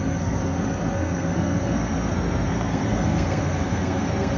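Wood polishing and sanding machine running steadily, its large brush roller spinning under motor drive: an even machine noise with a few steady held tones.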